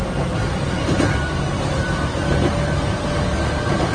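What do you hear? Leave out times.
Hankyu 7000 series electric train running and speeding up.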